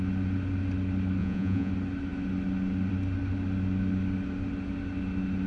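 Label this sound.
turboprop engine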